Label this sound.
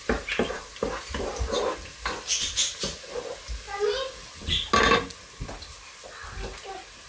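stirring pot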